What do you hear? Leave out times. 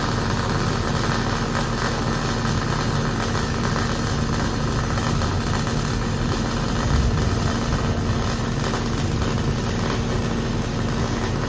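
Arc welding a steel top plate onto a steel post: the welding arc runs steadily, with a steady hum underneath.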